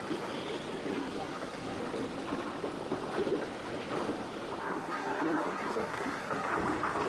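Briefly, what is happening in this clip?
Small mountain stream running over rocks: a steady rush of water, with a few light knocks.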